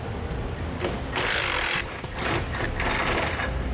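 Cordless impact wrench hammering in two short bursts about a second apart as it backs out the bolts holding the tow bracket to the frame rail.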